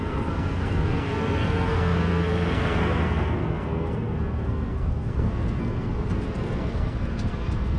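A low engine hum with a steady pitch, louder from about a half to three and a half seconds in and then easing off, over steady outdoor traffic-like noise.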